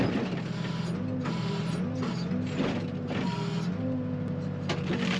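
Backhoe's diesel engine running under hydraulic load, its pitch dipping and recovering again and again as the boom pushes into a tree, with several sharp cracks of breaking wood and branches.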